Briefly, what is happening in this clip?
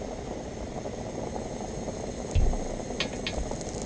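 Torch flame blowing steadily on a painted figurine as its surface bubbles and chars, with faint crackling.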